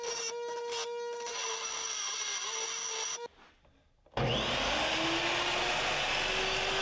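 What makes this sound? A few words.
chop saw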